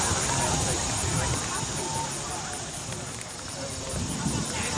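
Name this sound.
crowd voices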